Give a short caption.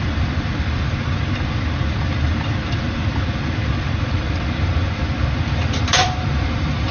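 Steady low kitchen rumble with a few sharp clanks of cookware on the gas stove.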